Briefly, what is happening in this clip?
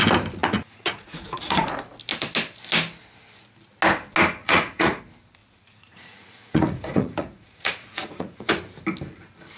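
Hammer striking a chisel driven in behind a timber window architrave to pry it off.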